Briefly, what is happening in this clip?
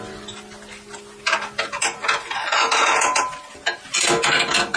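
Arc welding on steel plate.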